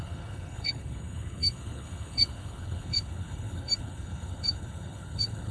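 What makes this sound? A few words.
leak detector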